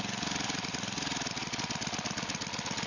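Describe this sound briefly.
Tecumseh HM100 single-cylinder four-stroke engine, freshly rebuilt, running on its first test run.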